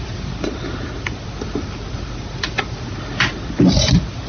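Hands handling a small wired pin header on a work mat: a few faint scattered clicks, then a cluster of louder knocks and rustles from about three and a half seconds in, the loudest at the very end.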